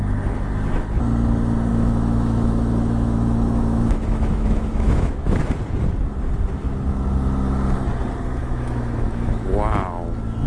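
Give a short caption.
Motorcycle engine running at a steady road speed with wind noise on the microphone, the engine note shifting a few times as the rider changes speed.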